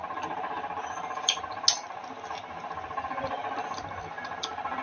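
Close-up eating sounds: wet chewing and lip smacks as boiled okra is chewed, with two sharper smacks about one and a half and two seconds in. A steady faint hum runs underneath.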